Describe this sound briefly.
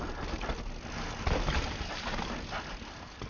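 Mountain bike rolling fast down a dirt and rock trail: tyres crunching over the ground, with the chain, frame and suspension rattling and knocking at each bump.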